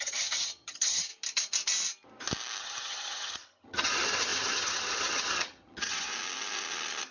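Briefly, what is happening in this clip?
Welding on a steel truck frame.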